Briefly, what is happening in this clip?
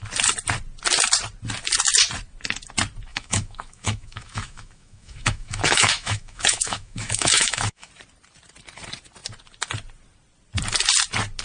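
Clear blue glitter slime being squeezed and pressed by hands, giving many short sticky crackles and pops in irregular clusters.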